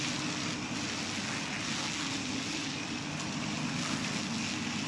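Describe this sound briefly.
Self-serve car wash pressure wand spraying a steady high-pressure jet of water against a soap-covered truck body: a continuous hiss and splatter over the steady drone of the wash's pump.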